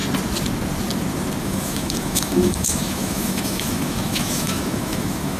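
Small plastic building bricks clicking as gloved hands press them onto a toy vehicle: a few faint, sharp clicks, the loudest about two and a half seconds in, over a faint steady hum.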